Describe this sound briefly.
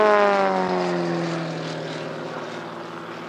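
Propeller-driven Extra aerobatic planes, a full-size Extra 300S and a 40% scale radio-controlled Extra 330 flying as a pair, making two fly-bys. Each time the engine and propeller note swells.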